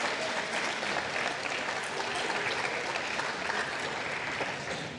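An audience of students clapping, many hands applauding steadily, then dying away near the end.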